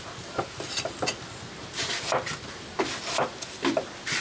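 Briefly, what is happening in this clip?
Cleaver chopping a peeled gourd on a wooden chopping board.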